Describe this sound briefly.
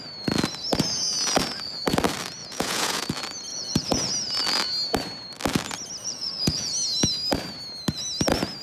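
Fireworks display: a constant run of bangs from bursting aerial shells.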